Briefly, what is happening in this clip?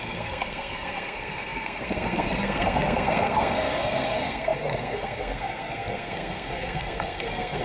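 A scuba diver breathing through a regulator, heard underwater.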